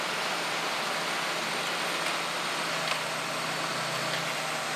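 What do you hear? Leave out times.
Garbage truck engine running as the truck comes along the street, growing steadily louder, with a few sharp knocks along the way.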